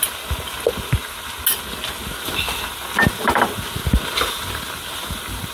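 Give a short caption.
A metal spoon stirring and scraping in a steel kadhai of cooking noodles, with irregular clinks and scrapes against the pan over a faint steady hiss from the pan.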